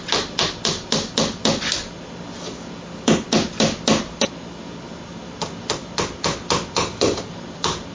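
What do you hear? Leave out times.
Hammer driving nails through crown molding into the wall.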